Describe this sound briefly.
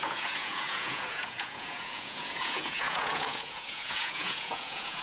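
Metal baking trays and a long metal peel clinking and scraping against the mouth and floor of a wood-fired bread oven as trays of croissants are slid in, with a continuous clatter of small metallic knocks.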